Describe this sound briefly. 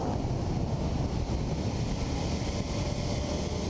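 Car at highway speed heard from inside the cabin, with heavy wind and road rush.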